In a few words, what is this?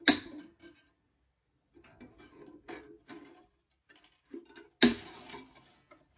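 guitar strings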